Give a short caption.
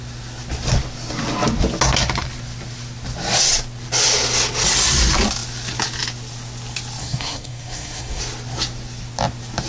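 Cardboard flaps of a shipping box being opened by hand: scattered knocks and scraping rubs of cardboard on cardboard.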